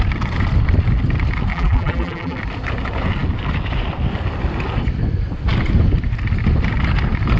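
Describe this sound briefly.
Wind buffeting the microphone over a mountain bike's tyres crunching and rattling on gravel and rocky trail at speed, with a few sharper knocks as the bike hits bumps.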